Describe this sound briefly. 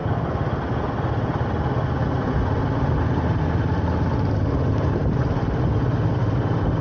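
Hero Xtreme motorcycle's single-cylinder engine running steadily while riding at road speed, with wind rushing past.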